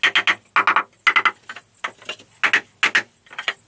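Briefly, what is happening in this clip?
Hollow bamboo poles clattering as they are set down and handled.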